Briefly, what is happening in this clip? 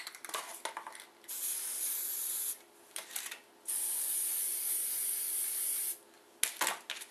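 Aerosol can of disc brake quiet (anti-squeal compound) sprayed in three steady hissing bursts onto the backs of new brake pads.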